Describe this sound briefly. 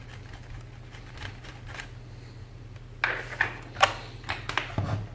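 A cloth wiping and rubbing over the inside of an opened laptop's plastic chassis and motherboard, a soft scratchy sound with faint ticks.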